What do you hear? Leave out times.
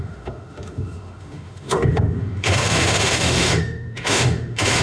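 Cordless impact wrench hammering in short bursts on the bolts joining the propeller shaft's universal-joint flange to the rear differential, a spanner holding the nut behind.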